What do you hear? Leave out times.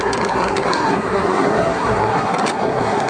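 Wind and road noise from a camera mounted on a moving bicycle. A steady hum runs under frequent small clicks and rattles as it rolls over the pavement.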